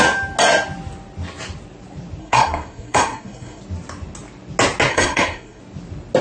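Sharp plastic clicks and clinks of a Ninja food chopper being taken apart, its blade assembly lifted out of the plastic bowl. The clicks come singly, then in a quick cluster about four and a half seconds in, and one near the start rings briefly.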